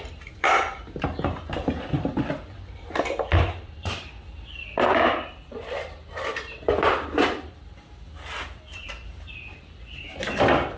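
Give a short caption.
An irregular series of knocks and clatters as a cherry-wood tool box is handled: its removable wooden tray and a cordless drill are lifted and set down, and the lid is closed and its metal latches worked.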